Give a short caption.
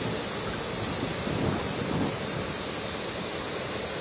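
Steady rushing of a swollen river in flood, with a few low swells in the noise.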